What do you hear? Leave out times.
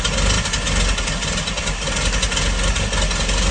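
Engine of a 1969 Dodge D100 (Fargo) pickup idling steadily with the hood up.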